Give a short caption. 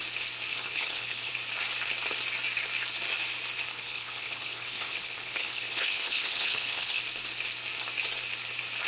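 Steady crackling hiss with scattered louder pops, over a low steady hum.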